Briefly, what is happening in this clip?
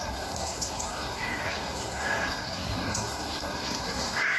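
Birds calling outdoors over a steady background hiss.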